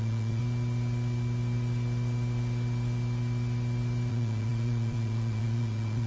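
Low steady electrical hum with a few fainter, higher steady tones over faint hiss, unchanging throughout; no mechanical sounds.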